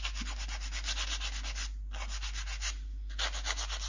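Nail file rasping in quick back-and-forth strokes across a plastic soft gel press-on nail tip, shaping it to a point, pausing briefly twice.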